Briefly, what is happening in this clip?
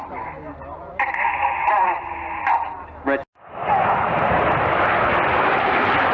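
Formation of Red Arrows BAE Hawk T1 jets passing overhead, their turbofan engines making a loud, steady jet noise.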